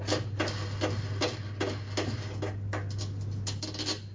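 Steel bolts, washers and wing nuts on a lawn mower's handle brackets clicking and clinking as they are unscrewed and taken off: a string of short, sharp metallic taps and rattles.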